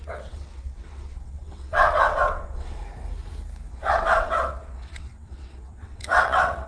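A dog barking, three double barks about two seconds apart, over a low steady hum.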